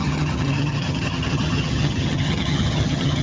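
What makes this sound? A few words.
car engine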